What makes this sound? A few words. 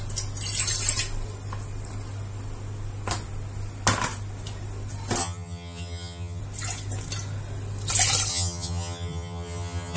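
pouring water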